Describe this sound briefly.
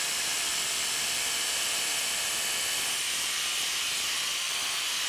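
Cordless drill running steadily, boring a quarter-inch bit through a pre-drilled hole in a steel egress window frame.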